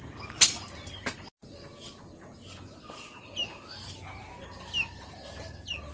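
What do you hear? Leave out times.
Chickens clucking.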